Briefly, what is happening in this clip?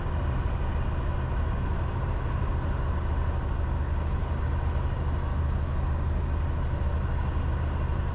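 Semi-truck's diesel engine and road noise heard from inside the cab, a steady low drone that holds even throughout.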